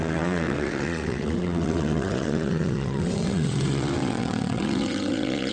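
230cc four-stroke single-cylinder motocross bikes racing, the engines revving up and falling away again and again as the throttle is opened and closed.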